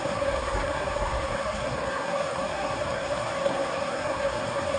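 Small electric pump running steadily, pushing hot wort through a plate chiller: a constant whine over an even hiss.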